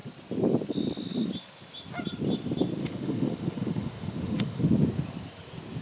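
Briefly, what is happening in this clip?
Canada geese honking over and over in loud, irregular bouts, with a few high, thin bird chirps above them.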